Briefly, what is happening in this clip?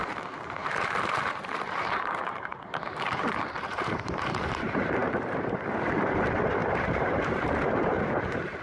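Hurricane-force wind and heavy driving rain at the storm's peak.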